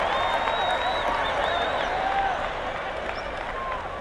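Stand-up comedy audience applauding and cheering, with a high whistle in the first two seconds. The applause slowly dies down.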